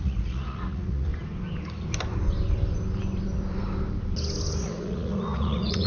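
Birds calling: a few short high chirps and a brief raspy call about halfway through, over a steady low hum.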